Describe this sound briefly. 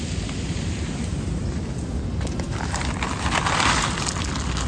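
Dry wood chips shaken from a paper bag onto hot charcoal.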